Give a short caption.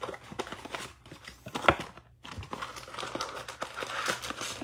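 Plastic wrap being crinkled and torn off a 2022 Score football card blaster box, and the cardboard box opened to get the packs out: irregular crinkling and rustling with a few sharp tearing sounds.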